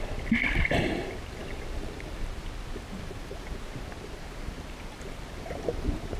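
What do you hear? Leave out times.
Muffled underwater sound heard through a camera's waterproof housing: water gurgling and sloshing in irregular surges, over a faint steady whine of a few tones.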